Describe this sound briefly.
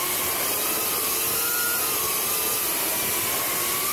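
Ducted FPV cinewhoop drone's electric motors and propellers whining, picked up by the camera mounted on the drone. The pitch wavers up and down continuously as the throttle changes, over a steady airy hiss.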